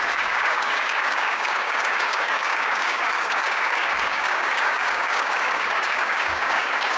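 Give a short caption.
Audience applauding steadily, a sustained round of clapping.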